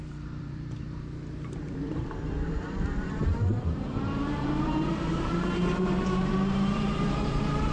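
Raev Bullet GTX e-bike pulling away: the electric motor's whine rises steadily in pitch as it gathers speed, over wind and tyre noise. There is a knock about three and a half seconds in.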